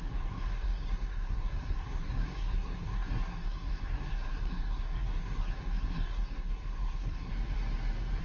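Steady low rumble of road and tyre noise inside the cab of a pickup being towed on a rope, its own engine dead from running out of fuel.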